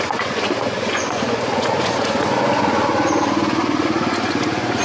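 A distant motor engine passing, its low buzz swelling and then fading over a few seconds, with a short high chirp repeating every second or two and a few faint clicks.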